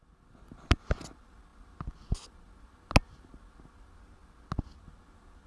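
Half a dozen scattered sharp taps and clicks, the loudest about two and a half seconds in, over a low steady hum.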